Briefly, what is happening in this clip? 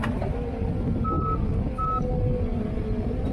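John Deere 317G skid steer's diesel engine running steadily under work.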